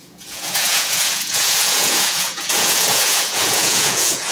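Nylon tent carry bag rustling as it is handled, in several swishing swells.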